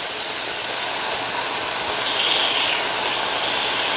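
Char siu-marinated chicken breast strips sizzling steadily on a ribbed electric indoor grill plate.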